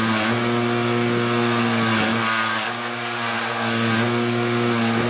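DeWalt bench grinder running with a steady motor hum while a cast copper arrowhead is held against its spinning wire wheel, the hissing brush noise coming and going as the piece is moved and turned.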